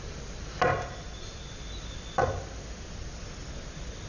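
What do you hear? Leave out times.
Axe chopping into a log.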